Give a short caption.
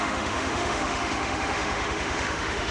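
Bell UH-1D Huey helicopter flying low overhead: the fast, steady chop of its rotor over the turbine's whine, loud throughout.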